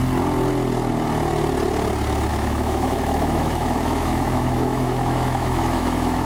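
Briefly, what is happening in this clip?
Large whole-tree chipper running steadily under load while trees are fed into it, a deep continuous diesel engine drone with the rush of wood being chipped over it.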